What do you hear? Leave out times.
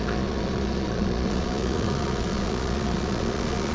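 Large homemade disc sander running steadily with a constant motor hum, while a small wooden workpiece is pressed against the spinning sanding disc and sanded.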